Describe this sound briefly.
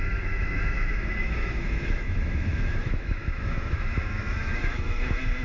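Rotax two-stroke kart engine at racing speed, its pitch rising on the straights and dropping into the corners several times.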